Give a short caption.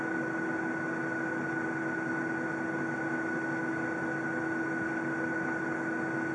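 Steady, unchanging jet aircraft engine drone: a constant low hum with a higher steady whine over a dense rushing noise.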